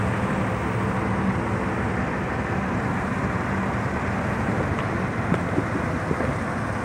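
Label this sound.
crane engine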